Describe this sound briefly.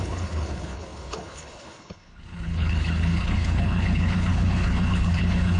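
1929 Ford Model A four-cylinder engine running steadily.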